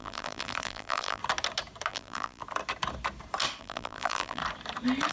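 Plastic Lego bricks clicking and rattling as pieces are handled and pressed into place on a model airplane: a quick, irregular run of small clicks, with a couple of sharper snaps a little past halfway.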